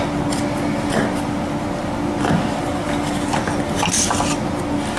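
Pine bow-drill spindle and fireboard being handled and set in place: a few scattered taps and scrapes, the loudest about four seconds in, over a faint steady hum.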